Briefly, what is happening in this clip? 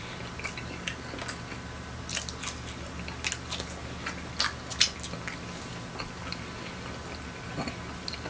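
Close-miked chewing of battered fried food: irregular crunches and wet mouth clicks, over a faint steady hum.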